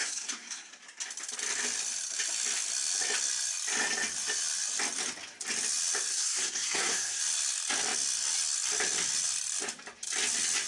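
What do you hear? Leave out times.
Manual chain hoist being worked to lift a truck's diesel engine: the chain rattles and clinks through the hoist in long runs broken by a few short pauses.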